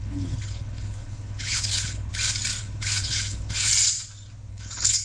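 Starter rope of a David Bradley 360 chainsaw's recoil starter being pulled out by hand, about six short pulls in quick succession over a steady low hum. Each pull is short because the recoil spring has not held.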